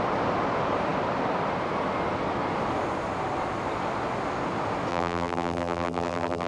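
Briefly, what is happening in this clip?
Steady jet aircraft noise across the airport apron.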